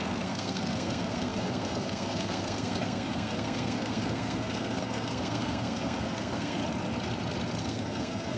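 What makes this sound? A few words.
aircraft engine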